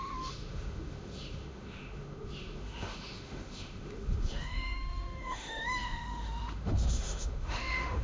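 Stray cats meowing over and over to ask for food: a short meow at the start, two long, drawn-out meows about four and a half to six and a half seconds in, and a quick run of meows near the end. A loud thump comes about six and a half seconds in, over low rustling and handling noise.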